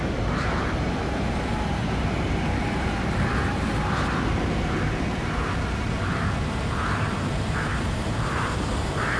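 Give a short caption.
Rushing, rumbling air noise on a freefalling skydiver's onboard camera.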